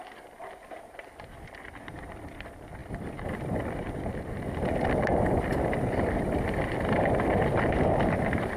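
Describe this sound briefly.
Bicycle ridden along a rough dirt path.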